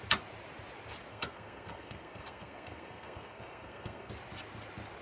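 Three sharp clicks in the first second and a half, then a few faint ticks over a low steady hiss: small handling noises of camp kit being worked by hand.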